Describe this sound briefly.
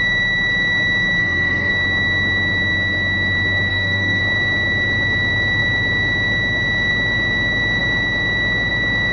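Truck's low-air warning buzzer sounding continuously as one steady high tone, the loudest sound, over the tractor's diesel engine held at fast idle.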